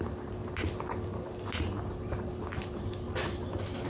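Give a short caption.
Silicone spatula stirring thick almond-flour and cream cheese cake batter in a bowl: soft wet squishing and scraping with scattered light clicks of the spatula against the bowl.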